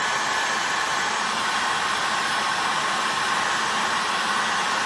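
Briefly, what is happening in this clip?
Handheld heat gun blowing steadily, hot air played along the bottom edge of an iPad mini's glass to soften the screen adhesive before prying.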